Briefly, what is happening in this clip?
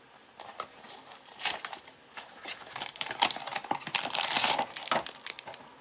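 Hands handling and opening a small cardboard blind box.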